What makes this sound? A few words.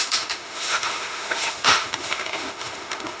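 electric screwdriver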